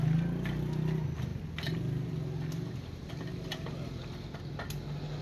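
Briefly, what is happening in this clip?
An engine running steadily, with a few sharp clicks and knocks from a metal pick chipping a block of ice.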